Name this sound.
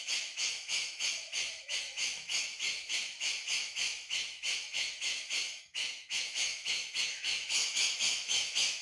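bulbul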